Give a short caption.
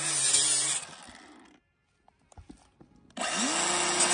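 Compact cordless circular saw cutting into a metal railing: the motor spins up with a whine that drops and wavers as the blade bites, over a harsh hiss of blade on metal.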